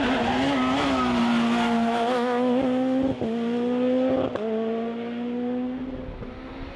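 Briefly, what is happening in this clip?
Rally cars at full throttle, passing one after another: each engine revs high and climbs in pitch in runs that break at every gear change, with sharp cracks between the runs. The sound swells and fades with each car.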